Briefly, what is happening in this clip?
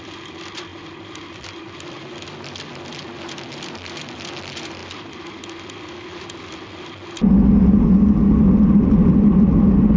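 Wind rushing over a bike-mounted camera's microphone, with tyre and road noise from bicycles riding at speed.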